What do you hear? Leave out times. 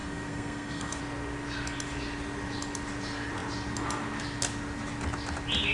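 Typing on a computer keyboard: irregular key clicks as a password is entered.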